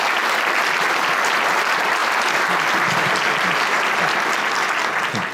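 Audience applauding, with the clapping dying away near the end.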